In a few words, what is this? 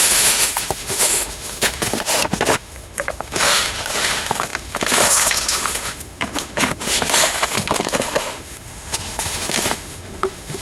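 plastic bag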